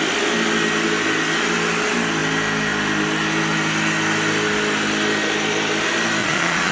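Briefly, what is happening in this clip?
Hoover Lightweight 1340 upright vacuum cleaner switched on and running steadily while pushed over carpet.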